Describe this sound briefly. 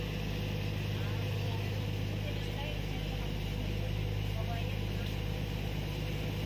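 Ferry engines running with a steady low drone under a wash of broad noise.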